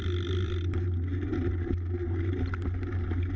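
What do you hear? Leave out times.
BMX bike rolling over wet pavement, heard through a frame-mounted GoPro Hero 3's housing: a steady low rumble of tyres and wind.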